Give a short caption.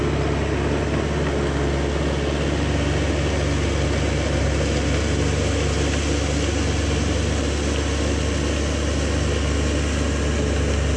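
Tractor engine running as a low, steady drone, working under load through the mud of a flooded rice paddy.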